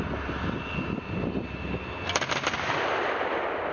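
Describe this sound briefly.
Gepard self-propelled anti-aircraft guns firing their twin 35 mm autocannons in short bursts of rapid fire.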